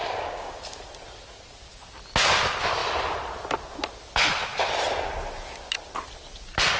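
12-gauge shotgun shots, about six sharp cracks, each with a short echoing tail; the loudest comes about two and a half seconds in, with more about four and a half and six and a half seconds in and two close together near the end.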